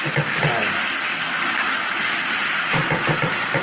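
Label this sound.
frying food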